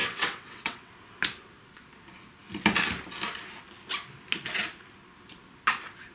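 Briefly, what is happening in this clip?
Forged Kh12MF steel knife cutting up a raw whole chicken on a plastic cutting board: a dozen or so short, separate slicing and crunching sounds as the blade goes through skin and the wing and leg joints, irregularly spaced.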